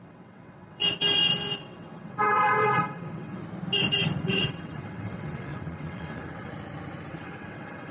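Vehicle horn honking: one honk, a louder honk about a second later, then three quick short toots. A low steady vehicle hum follows.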